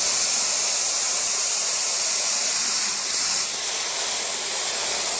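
Pneumatic spray-sealant cartridge gun spraying MS-polymer seam sealant at its minimum air and material settings: a steady hiss of compressed air atomising the sealant through the nozzle. The hiss eases slightly about two-thirds of the way through.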